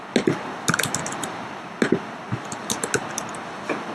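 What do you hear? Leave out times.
Typing on a computer keyboard: irregular key clicks, a few at a time.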